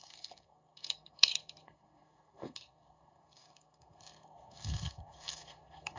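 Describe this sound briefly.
Plastic toy containers clicking and tapping as they are handled and opened, with sprinkles and glitter shaken out of them pattering onto slime in a plastic bowl: scattered short clicks.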